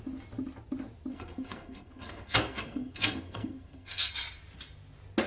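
Metal clanks and clinks of a steel screw-type coil spring compressor being handled and lifted off a car's front strut spring, with the loudest clank near the end.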